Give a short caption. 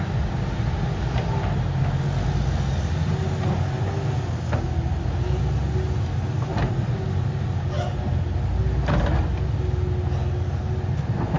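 Liebherr 964 hydraulic excavator running steadily.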